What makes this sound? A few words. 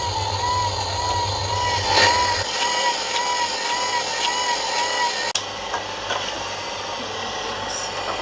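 dough maker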